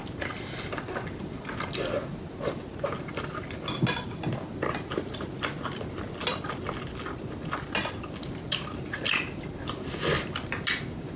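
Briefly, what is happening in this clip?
A person eating noodle soup: chewing and slurping thick noodles.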